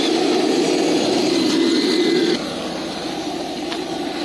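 Electric motor and gearbox of an RC rock crawler whining steadily, cutting off abruptly about two and a half seconds in, leaving a fainter steady noise.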